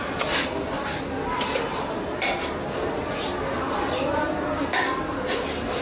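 A steady high-pitched cricket-like trill with a noisy background, broken by a few short knocks and clatters as a metal adhesive tin and plastic floor sheeting are handled.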